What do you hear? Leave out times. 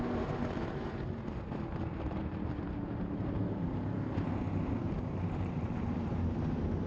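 Onboard sound of a modified race car's engine running at racing speed, its pitch repeatedly dipping and rising again as it laps the oval, with other race cars running close by.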